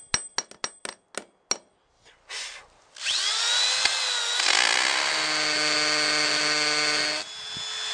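Steel claw hammer striking flagstone about ten times in quick succession, chipping off a high spot, each blow ringing sharply. Then a cordless drill with a masonry bit spins up and whines steadily as it bores a pilot hole into the stone, its pitch dropping a little near the end.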